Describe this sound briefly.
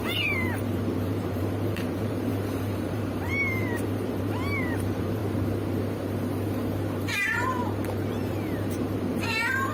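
Small kitten mewing repeatedly, about seven short high mews.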